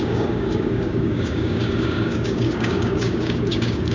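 A small folded slip of paper being unfolded by hand, giving irregular crinkles and crackles over a steady low hum.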